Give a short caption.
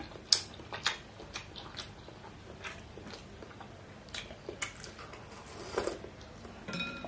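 Close-up eating sounds of meatball soup: broth sipped from a plastic soup spoon, chewing, and scattered irregular clicks of spoon and fork against the bowl and plate.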